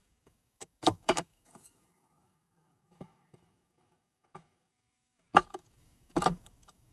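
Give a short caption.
Short bursts and clicks of a small handheld electric screwdriver backing out screws from the computer's lower metal bracket, with the tool and screws tapping on metal and plastic. There are about a dozen separate short sounds.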